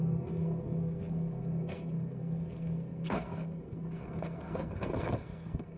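A suitcase being loaded into a car's boot, knocking against the boot about halfway through and again a couple of seconds later as it is pushed into place, over a steady low hum that pulses about twice a second.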